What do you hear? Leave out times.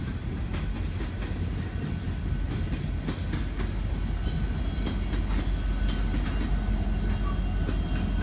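A freight train of hopper cars rolling past, with a steady low rumble and the clickety-clack of wheels on the rails.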